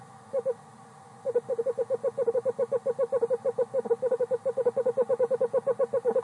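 A male owl's trilling: a fast, even run of low hoots at about eight to ten a second, breaking off briefly near the start and then running on steadily.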